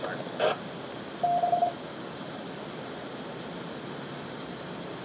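Yaesu FTM-7250D ham radio receiving a repeater after unkeying: a short click about half a second in, then a single courtesy beep about half a second long, then steady hiss from the repeater's carrier. The hiss ends with a small squelch-tail click as the repeater drops and the squelch closes.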